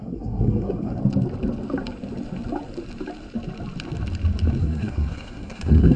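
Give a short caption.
Underwater sound on the diving camera.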